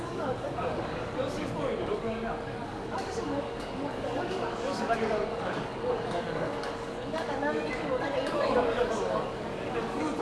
Osaka, Morinomiya subway station, platform - passengers gathering at the platform
cheerful conversations and machine whine. train arriving shortly. some announcements are made in female voice some in male. then convey different kind of information so it's easier to pick up the information you are looking for. train announced by a chime bell sound.